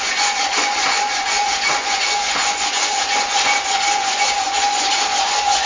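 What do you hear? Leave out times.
Metal support rod being polished by hand, a strip drawn quickly back and forth around it: a steady rubbing scrub.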